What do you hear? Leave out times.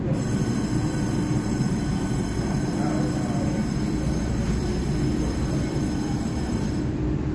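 EMU3000 electric multiple-unit train braking to a stop at the platform.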